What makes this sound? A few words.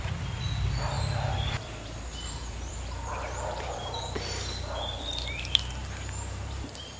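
birds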